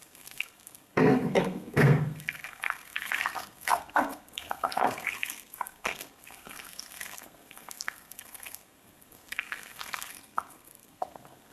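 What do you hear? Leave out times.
Wet squelching and squishing of a bare hand kneading chicken pieces in a thick spice marinade in a glass bowl.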